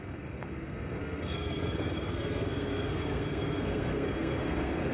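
Bajaj Pulsar RS200's single-cylinder engine running while the bike rides through city traffic, growing gradually louder. A thin high whine joins about one and a half seconds in.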